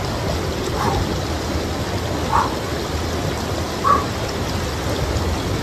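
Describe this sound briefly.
Steady rush of a stream.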